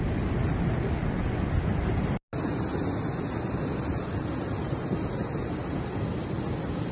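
Muddy floodwater rushing in a flash-flood torrent: a loud, steady rushing noise. It cuts out abruptly for a moment about two seconds in, then carries on.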